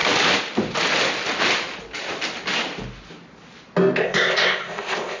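Crinkling and rustling of a clear plastic bag as a pressure washer's metal frame handle is pulled out of it. About four seconds in there is a sudden clatter with a brief ringing as the handle is set down on the concrete floor.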